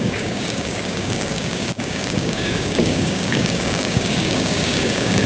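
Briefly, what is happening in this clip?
Steady hiss of a lecture hall's room noise picked up through the PA and recording microphone, growing a little louder over the stretch, with no speech.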